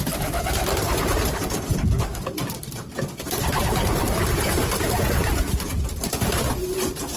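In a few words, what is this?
pigeon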